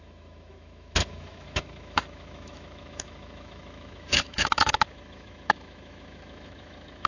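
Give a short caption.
A car's tyres crush a run of brittle objects, including hard plastic and carrots, giving a string of sharp cracks, snaps and crunches. Some come singly and some in quick clusters.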